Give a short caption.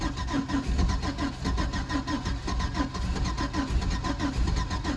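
Chevrolet Blazer's starter cranking the engine in a steady, even rhythm without it firing; the owner suspects the truck is out of gas.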